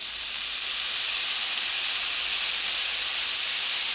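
Soy sauce sizzling and hissing as it is poured over rice in a hot skillet. The steady hiss builds over the first second and then holds. A brief knock comes near the end.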